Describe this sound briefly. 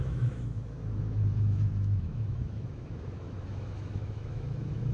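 Outboard motors of Combat Rubber Raiding Craft running at speed over choppy water, with wind on the microphone.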